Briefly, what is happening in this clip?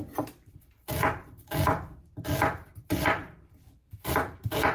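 Kitchen knife chopping an onion on a cutting board: uneven runs of chops with a couple of short pauses.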